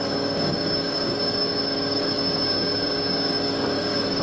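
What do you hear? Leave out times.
Vacuum cleaner running steadily with a high whine, used to suck honeybees out of a colony in a wall cavity.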